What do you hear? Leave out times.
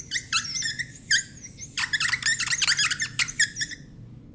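Paint marker tip squeaking across a 3D-printed plastic sign in quick, short strokes as the raised letters are filled in. The squeaks come in long runs, broken by a couple of brief pauses.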